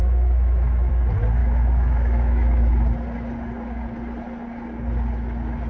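Skid steer engine running as the machine drives off over gravel, working a Harley rake attachment. It makes a deep, steady rumble that drops sharply about halfway through as it pulls away, with a steady hum underneath.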